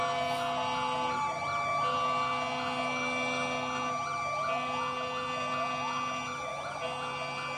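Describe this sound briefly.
Several sirens wailing at once, their pitches rising and falling out of step with one another.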